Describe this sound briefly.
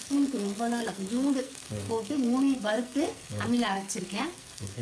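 Onion-tomato masala with freshly added ginger-garlic paste sizzling in oil in a clay pot.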